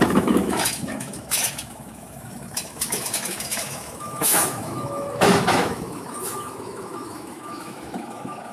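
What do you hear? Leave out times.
Natural-gas Mack side-loader garbage truck working a stop: its engine runs throughout.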